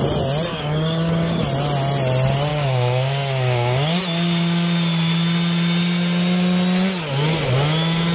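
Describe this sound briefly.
Large Stihl two-stroke chainsaw cutting through a trembesi trunk at high revs.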